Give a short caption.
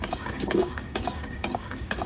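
Small gas camping stove being worked by hand at its valve and canister.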